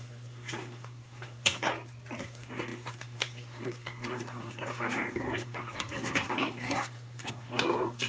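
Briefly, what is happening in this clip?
Three-and-a-half-week-old puppies playing on puppy pads: small paws pattering and scratching, with soft whimpers.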